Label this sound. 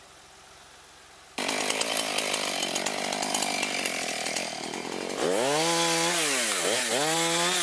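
chainsaw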